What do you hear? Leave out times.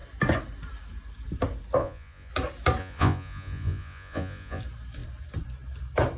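A cooking utensil knocking and scraping irregularly against a nonstick pan as ground-chicken keema with potatoes is stirred.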